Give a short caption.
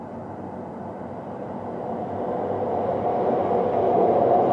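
Airbus A340-300's four CFM56 turbofan engines spooling up for takeoff.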